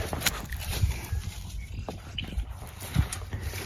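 Small electric garden cultivator churning soil: a low steady hum under a patter of small irregular knocks from the tines and thrown dirt clods.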